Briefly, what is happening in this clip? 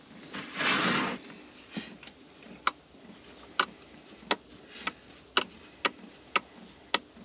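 Plastic drawer unit being shifted and handled on a wooden countertop.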